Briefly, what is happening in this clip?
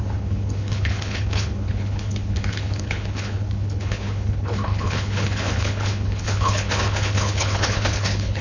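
Walnut pieces clicking and clattering from a plastic bag into a glass jar, with the plastic crinkling, in an irregular run of small ticks and a few sharper knocks.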